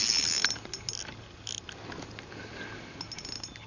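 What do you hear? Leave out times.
Spinning reel being cranked to bring in a hooked fish.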